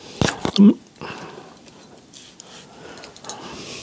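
A sharp click about half a second in, then a brief murmur from a man's voice close to the microphone, followed by faint soft breathing and rustling noises.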